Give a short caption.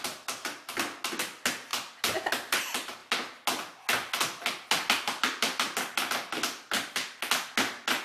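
A child's tap shoes clicking on a hardwood floor in a tap dance.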